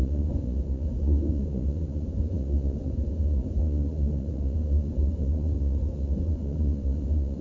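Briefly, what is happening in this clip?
A KTX high-speed train running, heard from inside the passenger cabin as a steady low rumble.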